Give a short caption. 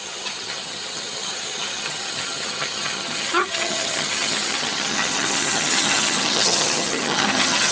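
A steam locomotive runs past close by with a noisy hiss and rattle that grows louder as it nears.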